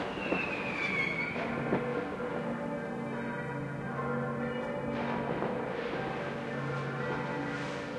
new years eve churchbells+fireworks at midnight+people+atmospheric sounds outdoors 001
new years eve outdoors at midnight: church bells, fireworks, people
ambiance, ambience, ambient, atmo, atmos, atmosphere, background, background-sound, bells, church, field-recording, fireworks, midnight, new-years-eve, outdoor, outdoors, people, ringing, soundscape